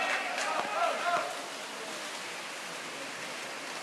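Voices shouting in a reverberant indoor swimming hall during the first second and a half, over a steady wash of splashing from water polo players swimming.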